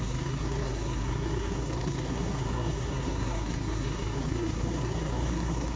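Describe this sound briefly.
ATV engine running steadily at a constant speed.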